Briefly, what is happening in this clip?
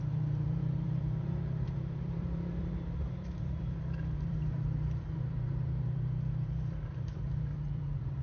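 Fiat Stilo Abarth 2.4 20V five-cylinder engine under hard acceleration.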